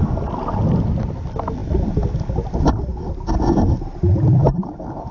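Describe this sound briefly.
Muffled underwater water noise picked up by a diver's camera.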